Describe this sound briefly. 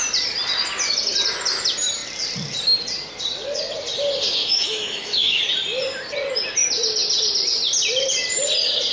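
Several woodland songbirds singing over one another in a dense chorus of high, quick, trilling phrases.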